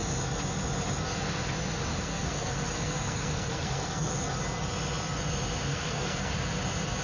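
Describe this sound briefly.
Hot air rework station blowing steadily, a fan hum with a hiss of air, while it reflows solder under a MOSFET chip set on pre-tinned pads.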